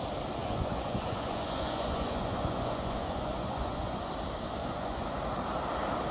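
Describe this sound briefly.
Small ocean waves breaking and washing up a sandy beach.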